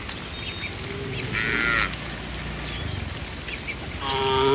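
Cattle mooing: a short, higher-pitched moo about one and a half seconds in, then a long, loud, low moo near the end.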